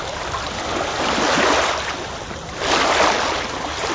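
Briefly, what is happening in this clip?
Small sea waves lapping and splashing against rocks.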